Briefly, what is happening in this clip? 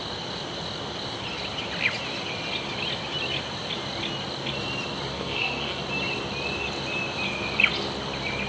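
Dawn forest ambience: a steady chorus of insects trilling in rapid pulses.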